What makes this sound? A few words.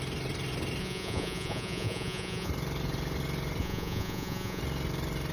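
boat engine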